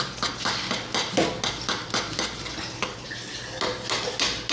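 Metal spoon stirring thick oatmeal in a metal frying pan, clinking and scraping against the pan in a quick run of strokes, about four a second.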